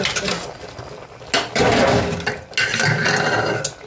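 Indistinct voice sounds, loudest about two seconds in, with a few light clicks.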